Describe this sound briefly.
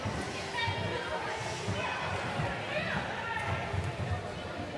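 Many overlapping voices talking and calling out in a large hall, with scattered thuds of feet on the wooden sports floor during karate sparring.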